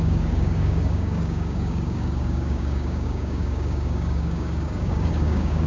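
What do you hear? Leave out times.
Passenger launch boat's engine running at low speed, a steady low drone that grows louder at several points as the throttle is worked while the boat comes alongside the dock.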